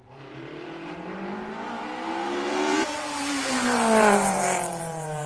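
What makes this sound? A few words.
race car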